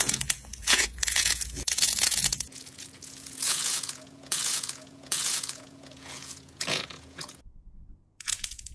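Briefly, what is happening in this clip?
Hands squeezing, kneading and pressing slime, giving crackling, crunching and tearing sounds in irregular bursts.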